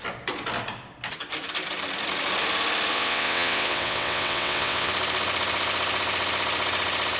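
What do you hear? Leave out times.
MakeIT commercial multi-needle embroidery machine stitching.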